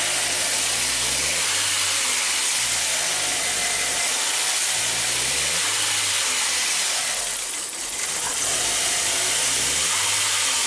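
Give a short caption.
1999 VW Passat's 1.8-litre turbo four-cylinder engine running cold, its speed rising and falling several times. The engine is missing with a light knocking, a fault that turned out to be a failing mass air flow sensor.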